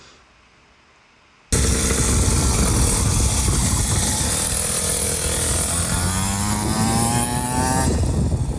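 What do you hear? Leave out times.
Dirt bike engine running, revving up with its pitch rising as it accelerates, under a loud rushing noise.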